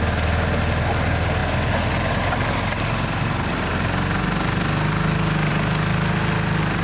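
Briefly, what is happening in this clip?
Engine of a six-wheel-drive Argo amphibious ATV running steadily under load as the chained tires churn through deep mud.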